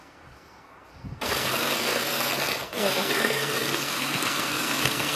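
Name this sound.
hand blender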